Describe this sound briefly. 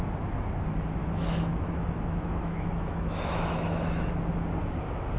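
Steady low outdoor rumble on a body-worn camera's microphone.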